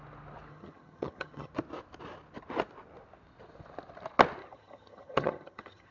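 A cardboard parts box and its packaging being handled and opened with gloved hands: a run of crackles, rustles and sharp clicks, with the strongest knock about four and a half seconds in.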